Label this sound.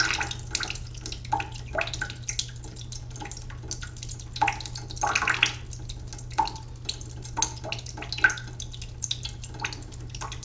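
water tap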